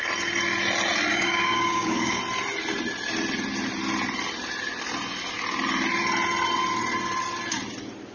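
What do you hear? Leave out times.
Stihl cordless hedge trimmer running steadily as its reciprocating blades clip a boxwood shrub.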